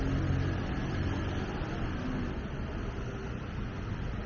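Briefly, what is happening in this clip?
Street traffic: motor vehicles pass one after another over a steady low rumble.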